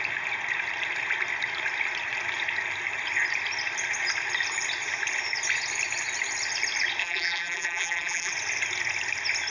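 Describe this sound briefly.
Nature-ambience track: small birds chirping in rapid high trills over a steady rush of running water.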